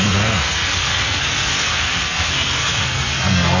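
The massed sound of a huge flock of blackbirds passing overhead: a steady, even hiss of many birds together, with no single call standing out.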